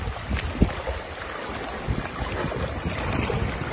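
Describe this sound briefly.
Floodwater sloshing and splashing around legs wading through knee-deep water beside an inflatable rescue raft, with wind rumbling on the microphone.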